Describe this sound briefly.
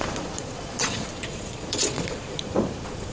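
Green spatula stirring chicken through a thick yogurt-and-spice marinade in a bowl: irregular light clicks and taps against the bowl.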